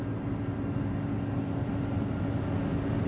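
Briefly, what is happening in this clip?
A Massey Ferguson combine harvester's diesel engine drives past on the road.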